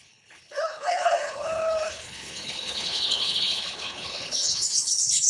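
Caged lined seedeater (bigodinho) singing a long run of rapid, high, trilled notes that climb higher near the end; it is coming out of its molt and singing clean. About half a second in, a rooster crows once in the background.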